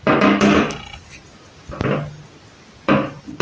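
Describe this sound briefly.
Bronze-coated aluminium desktop plaque handled on a glass tabletop: a few irregular knocks and scrapes, some with a brief metallic ring, as it is lifted and turned over.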